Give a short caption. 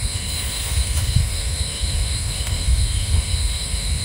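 Night insects, crickets, chirring in a steady high chorus over a low uneven rumble.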